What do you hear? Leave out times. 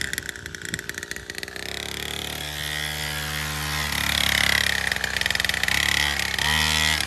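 A 49cc two-stroke kids' pocket dirt bike engine starting and running under riding, its pitch rising and falling as the throttle is opened and closed.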